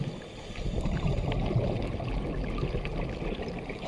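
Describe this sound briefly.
A scuba diver breathing through a regulator, heard underwater.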